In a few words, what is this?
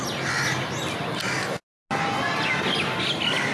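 bird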